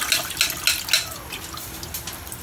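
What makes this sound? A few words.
water pouring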